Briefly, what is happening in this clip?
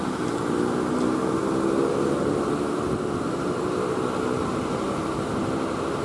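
Steady engine drone over an even rushing noise, its pitch drifting slightly.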